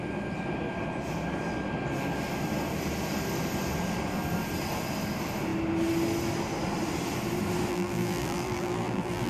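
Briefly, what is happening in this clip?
MTR K-Train running, heard from inside the car: a steady rumble of wheels on track.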